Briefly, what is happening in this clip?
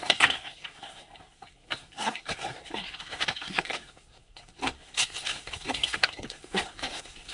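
Footsteps scrambling over loose rocks and scree, with irregular crunches and stones clinking against one another.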